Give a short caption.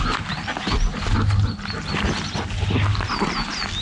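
A vizsla puppy and a goldendoodle play-wrestling, with repeated low growls and grunts and scuffling in the grass.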